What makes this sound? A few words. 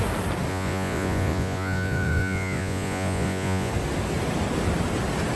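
ocean waves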